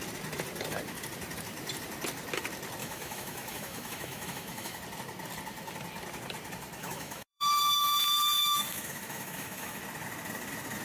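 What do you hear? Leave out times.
Miniature steam railway train running along the track.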